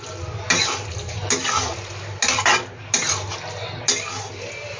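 A metal spatula stirs and scrapes a thick capsicum, potato and brinjal curry in a kadai, about six strokes that clink against the pan, over a low sizzle.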